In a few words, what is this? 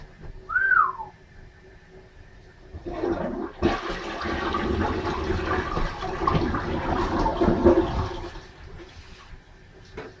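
water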